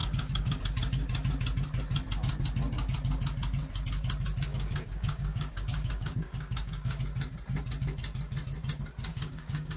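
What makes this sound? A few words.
motorcycle engine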